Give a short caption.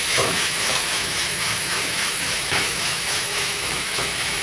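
Metal spoon scraping and knocking as it scoops thick, freshly blended soap paste out of a plastic blender jar into plastic tubs, with a couple of brief squeaks, over a steady high hiss.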